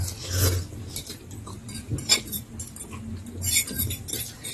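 A few faint clinks of forks against ceramic plates as noodles are twirled and eaten, with soft airy mouth sounds between them.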